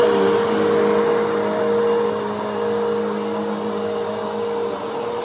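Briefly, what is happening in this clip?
Bissell Power Force bagged upright vacuum cleaner running while it is pushed over shredded paper on carpet. Its motor hum steps up and down in pitch a few times as it is moved.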